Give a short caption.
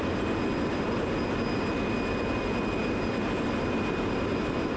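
Steady drone of a ship's engine-room machinery running, an even roar with a faint constant high whine over it.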